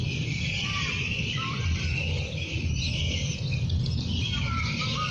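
Outdoor birdsong: small birds chirp now and then, a few short calls, over a steady high-pitched hiss and a low rumble.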